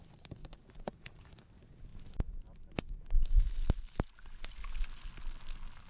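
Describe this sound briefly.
Wood campfire crackling and popping with sharp snaps.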